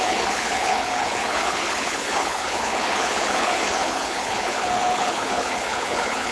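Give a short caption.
Handheld hair dryer running steadily, a rush of blown air with a steady motor whine, being used with a brush to blow-dry hair straight.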